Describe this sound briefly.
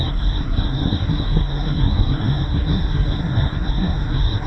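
Crickets chirping in a steady high trill over a low, rumbling background.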